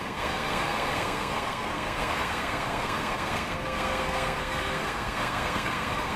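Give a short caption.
A 500cc motorcycle running at a steady cruising speed, heard from a camera mounted on the bike, with road and wind rush.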